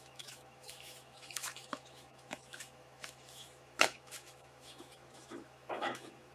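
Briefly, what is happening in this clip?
Panini Select soccer trading cards being handled and flipped through by hand: soft scattered clicks and rustles as cards slide against each other and are set down.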